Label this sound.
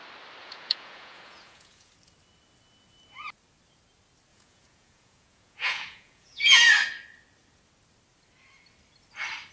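bird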